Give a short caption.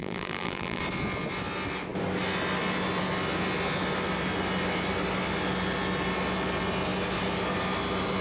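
Steady, loud machinery drone with a constant low hum.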